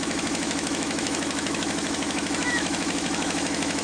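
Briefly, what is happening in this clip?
An engine running steadily at constant speed with a fast, even pulse.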